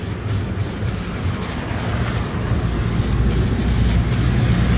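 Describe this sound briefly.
Aerosol spray-paint can hissing onto a wall in long bursts.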